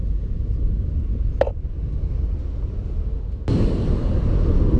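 Car driving with wind rushing over a roof-level microphone and low road and engine rumble. The rush gets louder and fuller about three and a half seconds in.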